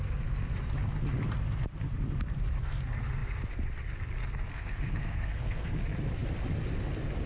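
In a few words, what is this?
water splashing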